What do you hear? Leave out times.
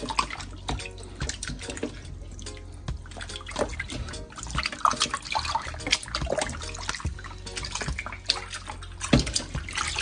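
Hands washing raw beef ribs in a stainless steel bowl of water in a sink: irregular sloshing, splashing and dripping as the meat is turned and rubbed.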